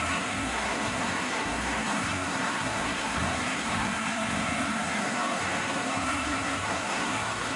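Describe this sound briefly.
Mixer-grinder motor with a stainless steel jar running at full speed, blending mint leaves with lemon juice, sugar and water, with a steady whine.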